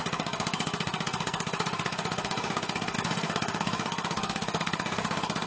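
Two-stroke weed whacker engine converted to run on compressed air, running fast with rapid, even chuffs of air and a loud hiss.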